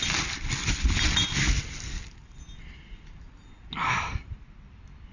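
Bubble wrap crinkling and crackling as it is pulled off a metal wheel spacer by hand, for about two and a half seconds; then quieter, with one short rustle a little past three and a half seconds in.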